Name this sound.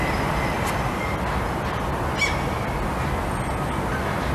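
bird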